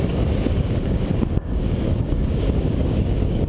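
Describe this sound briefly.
Airflow buffeting the microphone of a camera mounted on a rigid-wing hang glider in flight.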